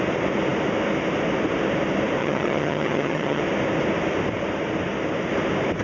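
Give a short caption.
Steady cabin noise inside a Boeing 767 airliner taxiing.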